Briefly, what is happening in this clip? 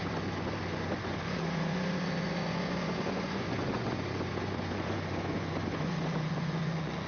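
Motorcycle engine running under way, its pitch dropping and rising again several times as the throttle is eased and reopened for the bends, over steady wind rush on the microphone.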